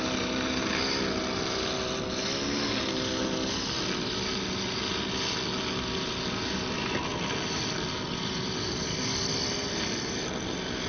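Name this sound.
engine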